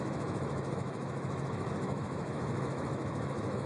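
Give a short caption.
Helicopter in level flight heard from inside the cabin: engine and rotor running with a steady low hum under a wide even roar.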